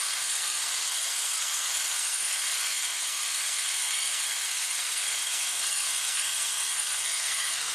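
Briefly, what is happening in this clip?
Cordless drill spinning a wire cup brush against metal, scouring off rust and grime with a steady, harsh hiss and a high whine.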